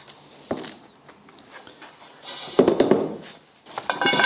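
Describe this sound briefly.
Expanded-metal mesh sieve and steel bars being handled over a plastic tub.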